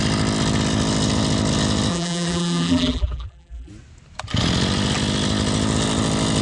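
Komatsu Zenoah BC3510 brush cutter's 35cc two-stroke engine idling steadily, then dying away with falling pitch as it is stopped about three seconds in. About a second and a half later it fires straight back up and idles again, showing how easily it starts.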